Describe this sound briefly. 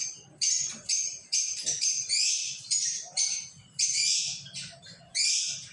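A small group of young lovebirds calling in a cage: a few short chirps.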